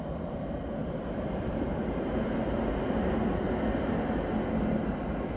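A vehicle passing close by on the street, a steady rumbling noise that swells to its loudest around the middle and then eases off.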